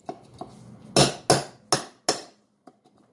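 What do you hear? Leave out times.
Hammer striking the steel hub of a go-kart wheel.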